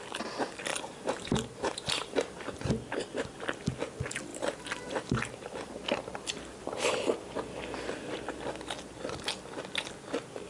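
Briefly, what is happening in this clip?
Close-up eating sounds: a person biting and chewing, with wet mouth noises and crunching, while eating rice and curry by hand and a mouthful of stir-fried water spinach.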